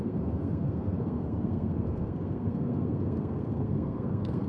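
Steady low rumble of an airliner cabin in flight, the drone of the engines and air flow. A few short clicks come near the end.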